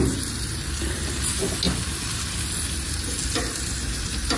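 Bacon-wrapped duck breasts sizzling on the hot grates of a gas grill, a steady frying hiss. A knock at the start and a few short clicks as metal tongs touch the grate to turn the pieces.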